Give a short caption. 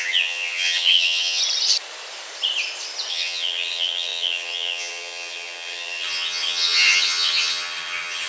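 Several songbirds chirping and singing, short high calls and trills overlapping one another.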